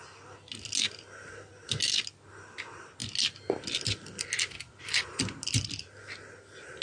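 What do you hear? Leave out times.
Irregular sharp clicks and clacks of a die-cast toy trailer dump truck and its small plastic parts being handled on a tabletop, about ten knocks in all.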